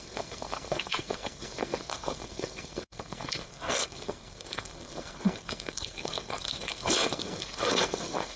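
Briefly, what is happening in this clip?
Close-miked eating: biting into and chewing a firm grilled sausage, with crisp bites and wet mouth clicks at an uneven pace and a few louder ones in the last part.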